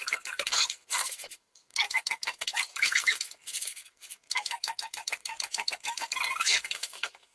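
Table tennis ball bouncing rapidly on a table tennis bat, a quick run of light taps several a second, broken by a couple of short pauses.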